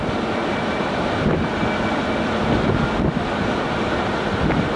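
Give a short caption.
Steady mechanical rumble and hiss with wind on the microphone.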